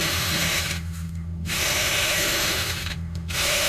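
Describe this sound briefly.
Homemade battery mini drill's small DC motor, fitted with a bent-wire whisk, switched on and off in four short runs. Each run spins up to a steady whirring pitch and winds down as the switch is released.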